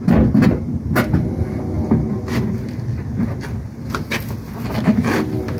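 New plastic headlight assembly of a 2002 Ford Windstar knocking and clicking against its mounting as it is pushed and worked into place, a tight fit where its tabs bind. Two sharp knocks about half a second in, lighter clicks and rattles after, and a louder knock at the very end.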